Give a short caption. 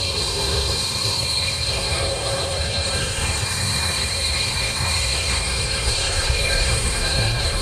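Matrix 250R electric flybarless RC helicopter in flight: the high whine of its motor and drive with the hum of the spinning rotor blades, holding steady at flight speed with small dips and rises in pitch as it flies circuits.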